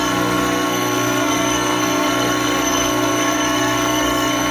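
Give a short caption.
Pressure washer running steadily, its motor and pump humming with a regular low pulse, while the water jet sprays onto the car's bodywork.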